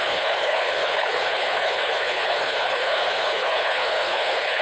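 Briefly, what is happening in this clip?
Bat detector's speaker giving out a steady static hiss.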